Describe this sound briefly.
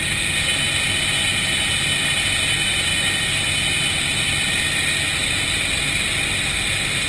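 Helicopter in flight heard from inside the cockpit: a steady engine and rotor drone with a steady high whine over it, unchanging throughout.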